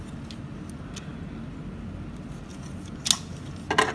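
Plastic parts of a transformable action figure clicking and knocking as they are handled and moved into place, with a sharp click about three seconds in and another near the end, over steady room noise.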